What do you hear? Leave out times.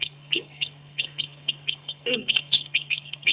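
Hatching chicks peeping from inside pipped eggs.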